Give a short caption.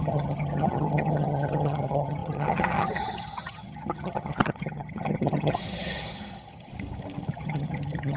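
Scuba diver breathing through a regulator underwater.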